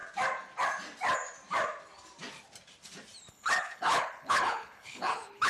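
Shelter dogs barking repeatedly, sharp loud barks about two a second, easing off for a moment in the middle and then picking up again.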